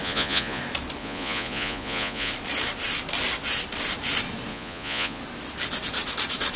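Hand nail file rasping over the edge of an artificial full-cover nail tip in repeated short strokes, with a brief pause about two-thirds through and then a quick run of strokes near the end.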